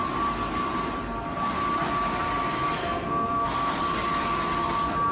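Roll-to-roll UV inkjet printer running, its print-head carriage shuttling across the media: a steady mechanical hiss with a constant high whine. The hiss dips briefly about every two seconds, once per pass.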